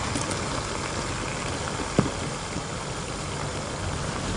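Blended chili paste for sambal simmering in oil in a wok over a wood fire, a steady low bubbling hiss as it cooks down until the oil separates. One sharp knock of firewood being fed into the stove about two seconds in.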